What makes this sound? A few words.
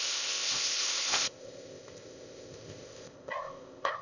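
frying pan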